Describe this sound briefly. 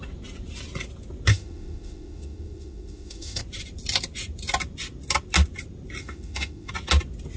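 Hand work on car-stereo install parts: scattered sharp clicks and short rustling and snipping sounds, several of them loud single clicks spread through the stretch, with quiet gaps between.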